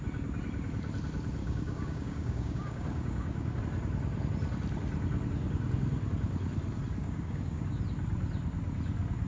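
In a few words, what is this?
engine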